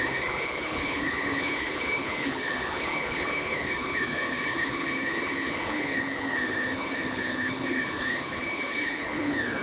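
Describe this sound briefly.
Hart 20V brushless cordless stick vacuum running steadily while pushed over carpet: a high motor whine that wobbles slightly in pitch over a rush of airflow.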